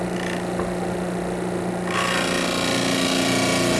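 Delta disc sander's motor running with a steady hum. About two seconds in, the corner of a wooden tabletop slab is pressed against the sanding disc and a loud, rasping grind of the wood being sanded away begins and continues.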